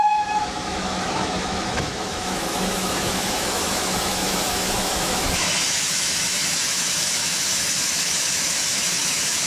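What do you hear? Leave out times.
GWR Castle Class steam locomotive pulling away with its train: a steady hiss of steam and running noise.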